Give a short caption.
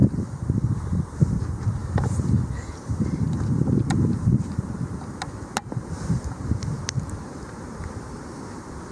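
Wind buffeting the camera microphone in irregular low gusts, with a few sharp handling clicks.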